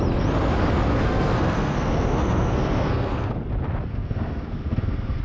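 Husqvarna 701 Enduro's single-cylinder four-stroke engine pulling hard over rough dirt, with a dense rushing noise. About three and a half seconds in the sound drops suddenly as the throttle is closed, leaving a lower, rougher engine note.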